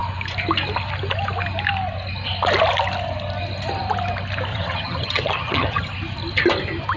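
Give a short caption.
Water dripping and trickling off a wet fishing net as it is paid out over the side of a wooden canoe, with small splashes and scattered sharp knocks.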